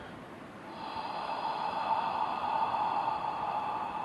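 A man's long, slow, audible exhale: a soft breathy rush that starts about a second in and lasts about three and a half seconds. It is a deliberate, paced out-breath of a guided meditation breathing exercise.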